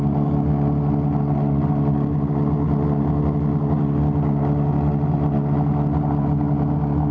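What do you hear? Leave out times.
Propane-fuelled pulsejet engine running continuously: a loud, steady drone at a fixed pitch, with aviation smoke oil being injected to make smoke.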